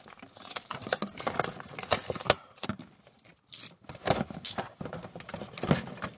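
Hands handling and opening a taped cardboard box: irregular scrapes, taps and rustles of cardboard and tape, with frequent sharp clicks.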